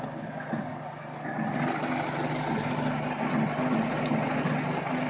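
Milling machine running with its end mill cutting a metal part clamped in a vise: a steady motor hum under a gritty cutting noise that grows louder about one and a half seconds in.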